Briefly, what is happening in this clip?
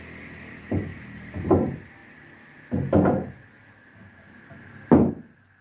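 Home-built 300 mm table saw coasting down after switch-off, a faint whine slowly falling in pitch, while timber pieces are set down on the saw table: five wooden knocks.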